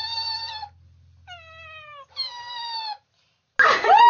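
Three drawn-out meows: a long steady one, a shorter one that falls in pitch, then another long steady one.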